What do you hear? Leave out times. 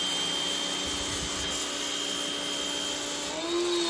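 WAP Ousada Plus 2200 electric pressure washer running with a steady motor whine while its lance sprays a jet of water.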